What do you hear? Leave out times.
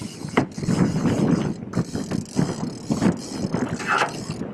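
Fishing reel being cranked hard against a heavy hooked paddlefish, a rapid mechanical ratcheting and clicking. Under the strain the reel now and then slips and gives back a little line.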